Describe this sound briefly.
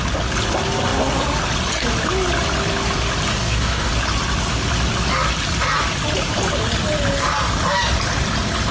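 Poultry honking off and on.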